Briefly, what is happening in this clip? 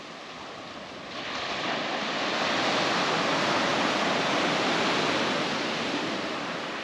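Surf breaking and washing up a black volcanic beach.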